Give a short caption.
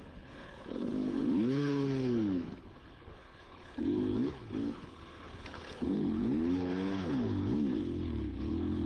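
Husqvarna TE 300 two-stroke enduro motorcycle engine being ridden hard. It revs up and eases off over and over.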